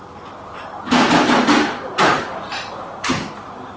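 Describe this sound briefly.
Knife and fork clinking and scraping on a ceramic plate while cutting food: a few sharp clicks.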